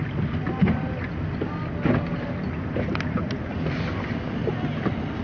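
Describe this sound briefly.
Wind on the microphone and water washing around a boat on open sea, under a low steady hum, with a few small knocks.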